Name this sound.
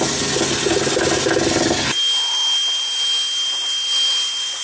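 paint sprayer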